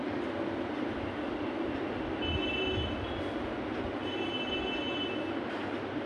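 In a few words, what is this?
room tone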